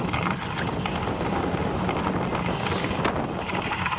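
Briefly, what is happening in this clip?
Wind rushing over the microphone of a camera on a moving bicycle.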